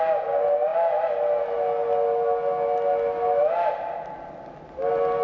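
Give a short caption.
Geared steam locomotive's chime whistle blowing two long blasts.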